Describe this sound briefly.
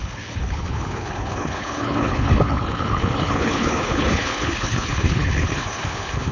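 Giant-scale electric RC Chinook tandem-rotor helicopter in flight: its two SAB rotor heads beat a fast, continuous blade chop over the whine of its Scorpion HKIII brushless motor.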